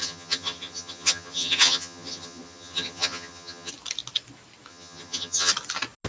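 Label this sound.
card pack wrapper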